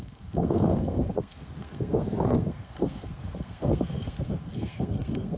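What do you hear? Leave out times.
Wind buffeting the microphone: a low rumble that surges and drops in irregular gusts.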